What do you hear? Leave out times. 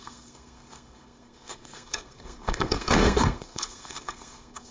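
Creative Memories Boot Prints border punch pressed down on a paper strip.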